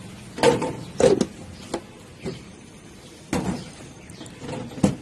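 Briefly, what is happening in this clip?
Plastic blender jugs and lids knocked and clattered as they are handled on a counter.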